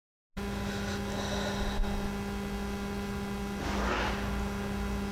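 Steady electrical mains hum in the recording, a low tone with a ladder of overtones, cutting in abruptly about half a second in after dead silence. A faint thump comes about two seconds in and a soft rush of noise around four seconds.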